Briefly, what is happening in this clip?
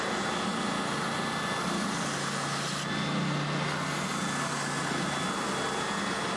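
Benchtop spindle sander running with a steady motor hum, a laminated wooden bandsaw-box piece held against its spinning sanding sleeve.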